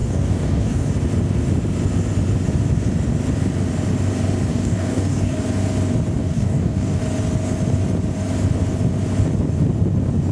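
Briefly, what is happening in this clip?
A 3.0-litre turbodiesel outboard motor running steadily at planing speed, with wind and water rushing past the boat.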